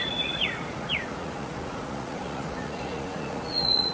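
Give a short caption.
Several songbirds singing in a woodland chorus: a clear two-note whistle.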